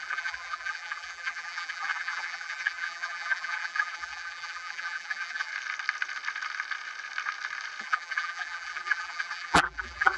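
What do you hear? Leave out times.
Underwater ambience heard through a speargun-mounted camera.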